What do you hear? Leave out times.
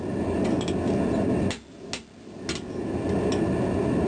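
Hammer striking a handled hot-cut chisel through red-hot steel on an anvil, cutting the forged blade off its bar.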